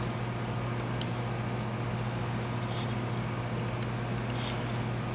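A few faint, scattered clicks and light taps of clear acrylic case pieces being handled and pressed together around a small controller board, over a steady low hum.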